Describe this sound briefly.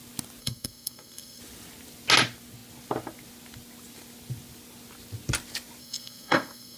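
Sporadic small metallic clicks and taps from a wristwatch's spring bar and case being worked by hand, mostly faint.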